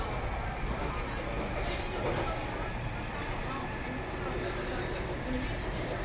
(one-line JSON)
{"title": "Taipei, Taiwan - in the MRT train", "date": "2012-11-03 10:32:00", "latitude": "25.12", "longitude": "121.51", "altitude": "16", "timezone": "Asia/Taipei"}